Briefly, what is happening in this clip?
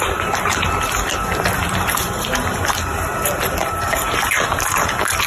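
Samoyed biting and chewing a piece of raw cucumber: faint, irregular crunches and wet clicks.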